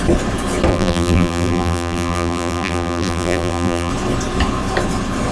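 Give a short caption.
A few light knocks and taps as a picture frame is handled and moved.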